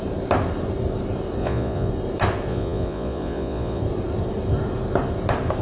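Wood fire crackling in a fireplace: a handful of sharp pops from the burning logs, the loudest about two and a half seconds in and two quick ones near the end, over a faint steady hiss.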